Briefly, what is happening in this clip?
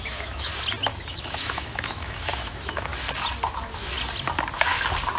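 Ducklings pecking feed in a plastic basin: a quick, irregular patter of light bill taps, with faint high peeps among them.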